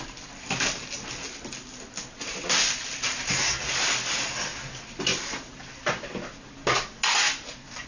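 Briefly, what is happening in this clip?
A metal trading-card tin being opened and handled: irregular sharp clicks and knocks.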